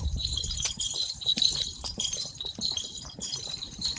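Small bells and metal trinkets on carnival costumes jingling with each step, over footsteps on paving.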